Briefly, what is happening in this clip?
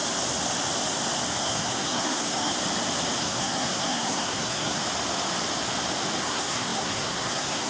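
Steady rushing of water as a small waterfall pours over rocks into a spring-fed pool.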